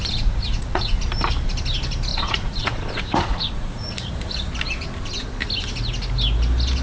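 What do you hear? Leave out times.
Small birds chirping rapidly and repeatedly in the background, with a few sharp clicks and knocks from hand work over a steady low rumble.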